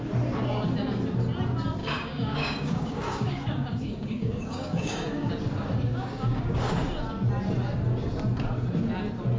Charles-Eames-Straße, Weil am Rhein, Deutschland - Im Café des Depot
Innenaufnahme Café am Feuerwehhaus / Vitra / Weil am Rhein
Weil am Rhein, Germany, 5 May, 13:13